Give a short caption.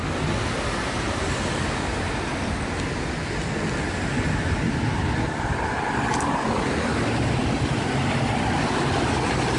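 City street traffic: a steady hum of cars passing on the road.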